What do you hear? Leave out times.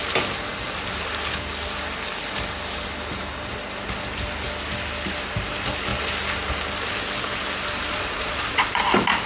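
Diced wild boar meat sizzling steadily in a frying pan as it is stirred with a spatula.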